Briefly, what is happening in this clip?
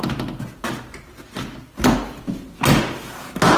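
A carpeted trunk-lid trim panel is being pushed and tapped into place by hand, its push clips snapping into the lid: a run of knocks and taps.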